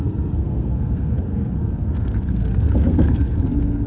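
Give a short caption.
Interior ride noise of a 2015 MCI D4505 coach under way: its Cummins ISX12 diesel running, with a steady low rumble and road noise. A tone rises in pitch a few times as the coach gathers speed.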